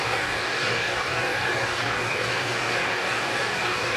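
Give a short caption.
Harrison M300 engine lathe running under power. After a couple of short knocks.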